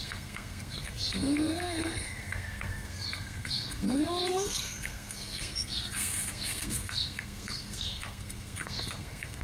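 A German shepherd gives two short whines that rise in pitch, one about one and a half seconds in and another about four seconds in, with small birds chirping throughout.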